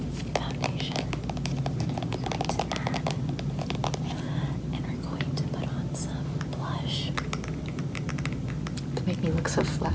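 Makeup packaging handled close to the microphone: many quick, light clicks and taps of fingernails on a plastic foundation tube and compact, over a steady low hum.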